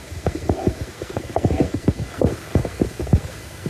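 A toddler sucking and swallowing from a baby bottle close to the microphone: soft, irregular low clicks and gulps, several a second.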